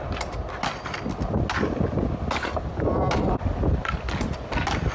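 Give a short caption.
Stunt scooter rolling on skate park concrete: a steady wheel rumble broken by many sharp clacks as the deck and wheels strike the ground and a ledge during trick attempts.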